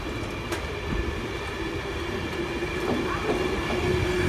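LNER InterCity 225 electric train, led by its Mark 4 driving van trailer 82208, approaching along the line past the platform: wheels running on the rails with a steady hum, growing louder toward the end.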